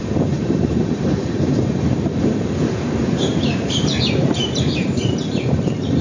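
Garib Rath Express LHB coaches rolling slowly into a station, heard from the open doorway: a steady low rumble of wheels on the rails. About halfway through, a run of short high chirps rises above the rumble for a few seconds.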